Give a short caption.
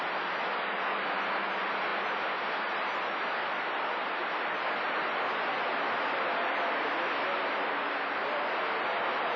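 CB radio receiver on channel 28 giving steady static hiss, with faint, garbled voices of distant skip stations coming through the noise.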